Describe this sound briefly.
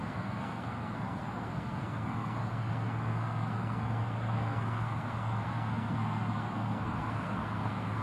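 Steady road-traffic noise.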